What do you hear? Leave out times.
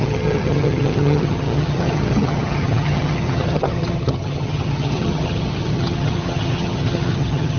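Indoor swimming pool ambience: swimmers' splashing and churning water, with a steady low hum underneath and a few faint clicks.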